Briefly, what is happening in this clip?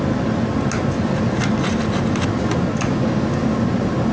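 Light clicks and taps of hands and a hex key working on motorcycle headlight-cowl mounting hardware and wiring.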